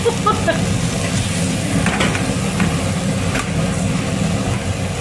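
Onions, garlic and chilies sautéing in a steel wok on a gas stove: a steady low rumble under light sizzling, with a few clicks of a metal spatula stirring against the pan.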